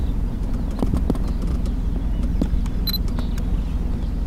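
A few shutter clicks from a small compact camera, with a short high beep a little after three seconds in, over a low steady rumble.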